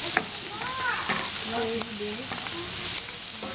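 Chopped shrimp and pork sizzling in oil in a nonstick frying pan, stirred and scraped with a silicone spatula. The spatula knocks against the pan now and then, giving scattered sharp clicks over the steady sizzle.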